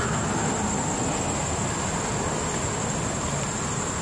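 Insects buzzing outdoors: one steady high-pitched tone that does not change, over an even background hiss.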